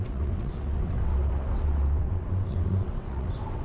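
Steady low rumble of a bicycle riding along a paved sidewalk, with short falling bird chirps several times, more often in the second half.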